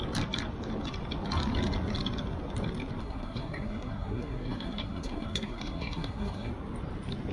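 Steady low rumble of wind and tyre noise from a bicycle rolling along an asphalt path, picked up by a bike-mounted action camera, with scattered light clicks and rattles throughout.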